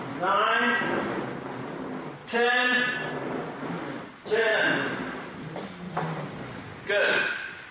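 A man's voice speaking four short words, about two seconds apart, counting off the repetitions of an exercise.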